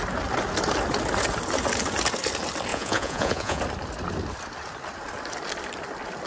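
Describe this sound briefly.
Wind rushing over an outside-mounted microphone and the tyres of a Toyota Fortuner rolling over loose gravel and stones at speed, with scattered clicks of stones.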